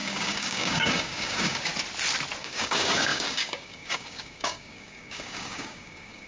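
Stones and loose junk knocked and shifted by hand while rummaging through a pile of clutter: two loud sharp knocks about a second and three seconds in, the first with a brief ringing clink, then a few softer taps.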